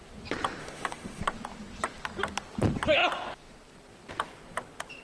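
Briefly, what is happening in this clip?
Table tennis rally: the ball clicks sharply off the bats and the table in quick, uneven succession.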